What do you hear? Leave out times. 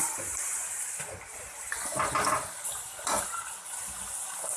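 Fritters deep-frying in hot oil in a metal kadai, a steady sizzle, while a slotted spoon clinks and scrapes against the pan about a dozen times at irregular moments as they are turned.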